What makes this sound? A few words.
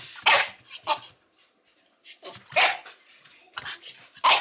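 dog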